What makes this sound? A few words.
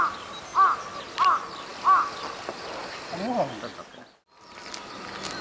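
crow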